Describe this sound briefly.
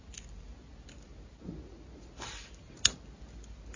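A string of small, sharp clicks and taps from nail-art tools and supplies being handled.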